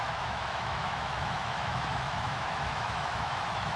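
Large stadium crowd cheering in a steady, sustained roar, celebrating a last-minute winning goal.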